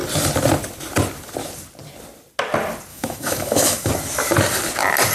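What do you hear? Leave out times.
Handling noise from a boxed set of small glass perfume bottles: scattered clicks, taps and scrapes of glass, card and plastic as the bottles are worked out of their tight-fitting tray and set down.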